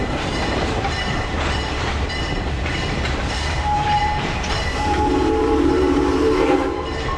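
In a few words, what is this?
train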